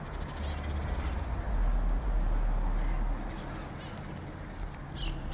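A flock of parrots squawking with harsh calls, scattered through and bunched into a loud burst near the end, over a steady low rumble.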